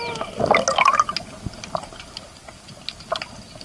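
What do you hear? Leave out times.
Underwater water noise picked up by a camera underwater.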